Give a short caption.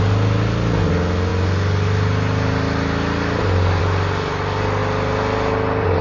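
Porsche 718 Boxster GTS's turbocharged flat-four engine and exhaust under way.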